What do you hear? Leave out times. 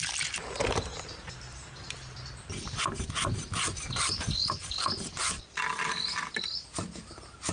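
Hands swishing and splashing chunks of eel in a metal bowl of water.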